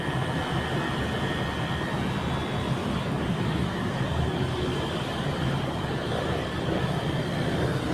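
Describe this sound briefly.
Cordless electric hair clipper running steadily with a low motor buzz as it is pushed up through short hair.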